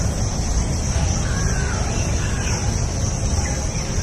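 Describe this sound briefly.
Outdoor garden ambience: a steady high-pitched insect drone with scattered faint bird chirps and a low background rumble.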